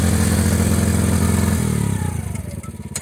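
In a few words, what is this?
ATV engine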